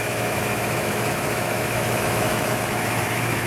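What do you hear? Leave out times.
John Deere 4045TF270 four-cylinder turbo diesel engine of a Kohler 54 kW standby generator set, running steadily at constant governed speed with a deep, even hum. The enclosure doors are open.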